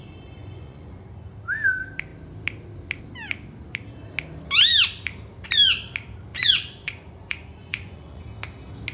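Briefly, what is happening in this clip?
Indian ringneck parakeets screeching: sharp high squawks in short bursts.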